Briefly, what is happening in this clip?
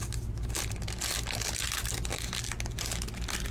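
Foil trading-card pack wrapper crinkling and tearing as it is opened and worked by hand, an irregular crackle with a steady low hum underneath.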